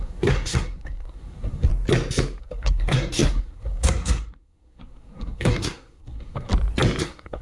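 Pneumatic air stapler firing staples into wooden boards, a series of sharp shots that mostly come in quick pairs, about one pair a second.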